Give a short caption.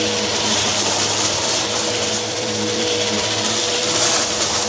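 Bissell CleanView upright vacuum cleaner switched on, its motor whine rising as it spins up.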